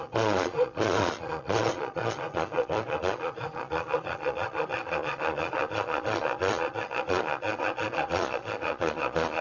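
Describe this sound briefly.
Japanese dozuki pull saw (Gyokucho Razorsaw, 240 mm) cutting a dovetail in a hardwood board on the pull stroke: a long, even run of quick rasping saw strokes that stops as the cut finishes. It is a smooth, controlled cut.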